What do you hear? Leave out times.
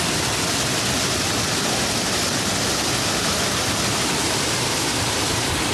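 Waterfall pouring over rock ledges: a steady, even rush of falling and splashing water.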